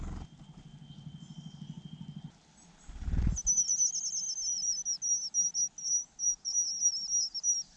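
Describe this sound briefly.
Verditer flycatcher nestlings begging: rapid, high-pitched chirps repeated in long runs.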